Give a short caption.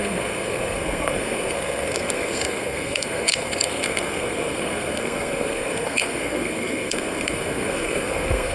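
Metal climbing gear clinking.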